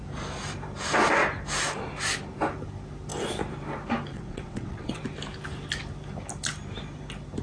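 Someone eating a spoonful of nikujaga stew: a brief breathy rush about a second in, the loudest sound, then quiet chewing with soft mouth clicks.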